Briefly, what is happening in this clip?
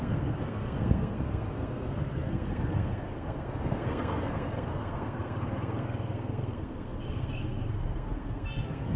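Street traffic heard from a moving vehicle: engines running steadily, with motorcycles and auto-rickshaws going by.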